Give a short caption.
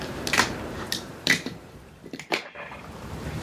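Fingerboard wheels rolling over a wooden board, broken by many sharp clicks and clacks of the little deck popping, landing and striking a small ledge.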